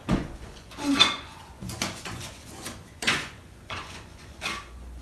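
Irregular knocks and clunks, roughly one a second, of loose red oak floorboards being handled and set down on a paper-covered subfloor, mixed with footsteps.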